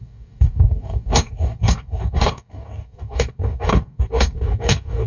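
A hand tool striking at a plastic electrical box on a wooden stud: about nine sharp knocks, roughly two a second.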